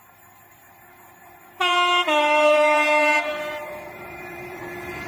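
Loud two-tone diesel locomotive horn about two seconds in: a short higher note, then a longer lower one, about a second and a half in all. It is followed by the rising rumble of the fast train as it nears.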